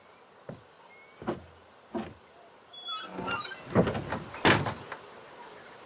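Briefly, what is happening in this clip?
Wooden lattice door being handled and opened: scattered soft wooden knocks and steps.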